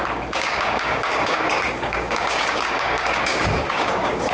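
Air hockey puck clacking off plastic mallets and table rails in rapid, irregular strikes during fast play, over a steady hiss from the table's air blower.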